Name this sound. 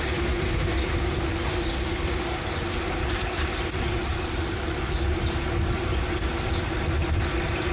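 ambient rumble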